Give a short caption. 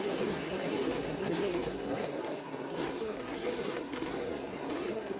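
A fishing boat's winch running steadily as it hauls a line of king crab traps up through an overhead pulley, with knocks and scrapes of rope and gear against the wooden hull.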